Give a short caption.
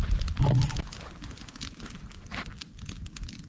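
Campfire crackling, with a scatter of sharp irregular pops and snaps.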